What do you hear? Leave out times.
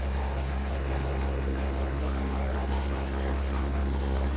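Farmtrac 60 tractor's diesel engine running steadily and hard under heavy load as it pulls an implement through the soil, blowing thick black smoke.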